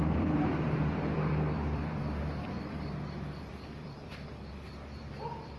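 A low motor rumble, loudest at the start and fading away over the first few seconds. Faint insect chirping runs behind it at about four chirps a second.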